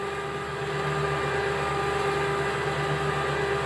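Harbor Freight electric winch motor running steadily with a constant whine. It turns a chain-driven cross shaft that winds the trailer's jack legs out.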